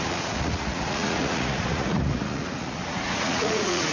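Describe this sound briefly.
Big waves breaking in a stormy sea, with strong wind rumbling on the microphone.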